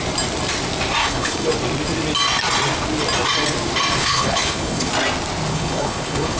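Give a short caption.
Food sizzling steadily on a hot teppanyaki iron griddle.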